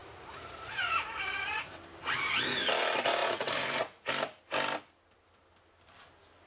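Power drill running in bursts: first a wavering whine, then a longer, louder run whose pitch rises and falls, then two short trigger pulses about four and a half seconds in.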